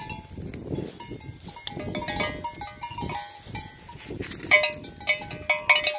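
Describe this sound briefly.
A sheep's bell clanking irregularly as the flock moves about.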